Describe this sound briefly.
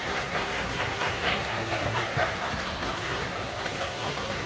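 O gauge model freight train rolling past on three-rail track: a steady rattling rumble of the cars' wheels.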